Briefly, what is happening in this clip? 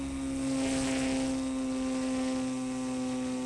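Engine of a 30% scale Peakmodel Yak 54 radio-controlled aerobatic plane, heard from a camera on board.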